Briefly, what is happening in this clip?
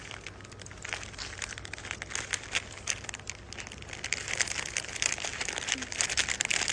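Clear plastic snack bag crinkling and rustling in irregular crackles as a hand picks snacks out of it, over a steady low hum.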